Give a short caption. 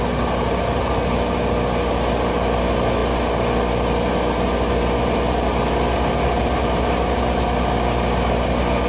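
An on-car spin balancer's electric motor and drive wheel run against a bus's front tire, the whir rising in pitch as the wheel speeds up.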